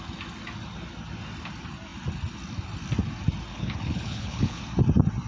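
SANY SY215C-9 excavator's Mitsubishi diesel engine running steadily under load as the machine digs and swings. Louder low rumbles come in near the end.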